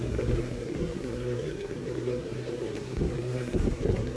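Small boat under way: a steady low motor hum with wind on the microphone and water noise, and a few heavier low thumps between about three and four seconds in.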